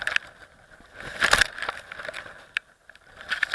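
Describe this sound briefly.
Wind buffeting an action camera hanging from a flying kite.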